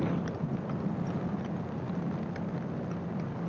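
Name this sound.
gyroplane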